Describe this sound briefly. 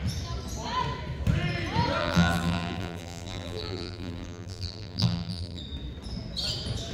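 Volleyball game sounds echoing in a large gymnasium: players' shouts and calls, with the ball being struck and bouncing on the hardwood floor.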